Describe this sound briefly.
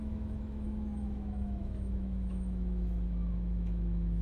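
2007 Orion VII diesel-electric hybrid bus standing at a stop, with a deep rumble throughout.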